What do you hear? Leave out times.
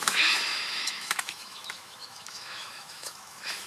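Dry white peat being crumbled by hand into a plastic plant pot, breaking up the large lumps.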